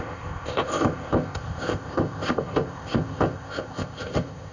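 Handling noise: a sharp click, then a string of light, irregular clicks and rubbing scrapes, about three a second, that stops shortly before the end.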